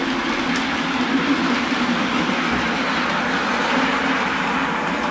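Model railway diesel multiple unit running along the track: a steady whirr and rumble from its motor and wheels on the rails, with a couple of light clicks about one and a half seconds in.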